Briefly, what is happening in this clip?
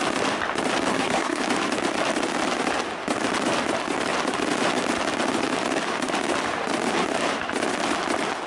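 Aerial fireworks display in a dense, unbroken barrage of bangs and crackling, so rapid they run together.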